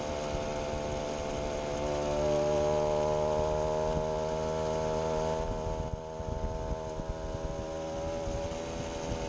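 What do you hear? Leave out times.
Several small two-stroke moped engines running together at riding speed, their pitch drifting gently up and down.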